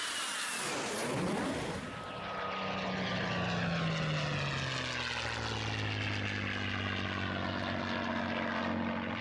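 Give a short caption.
Four-engine turboprop propellers droning steadily at a low pitch.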